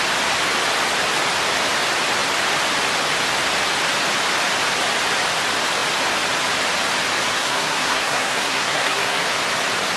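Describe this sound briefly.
Heavy rain falling steadily on garden foliage, a dense even hiss.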